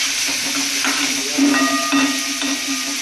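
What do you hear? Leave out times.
Chopped onion, peanuts, green chilies and curry leaves sizzling in hot oil in a small nonstick kadai, with a steel spoon stirring and clicking against the pan. The onion is being browned to a light golden colour.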